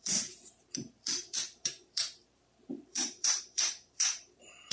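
Casino chips clicking against one another as they are picked up and stacked by hand, about a dozen sharp clicks at an uneven pace.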